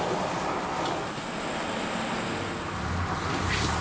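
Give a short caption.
Pad thai frying in a wok: a steady sizzle with a metal spatula repeatedly scraping and clanking against the pan.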